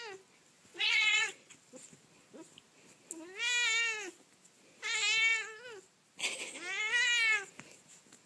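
House cat meowing repeatedly: about five meows, each rising then falling in pitch, spaced a second or so apart. The longest and loudest comes about six and a half seconds in.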